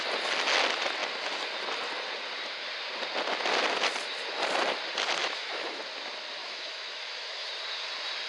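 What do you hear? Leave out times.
Airbus A380 jet engines running loud on the runway after landing.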